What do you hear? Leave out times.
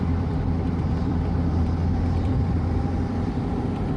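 Engine and road noise heard from inside a vehicle's cabin while driving at town speed: a steady low drone with tyre rumble.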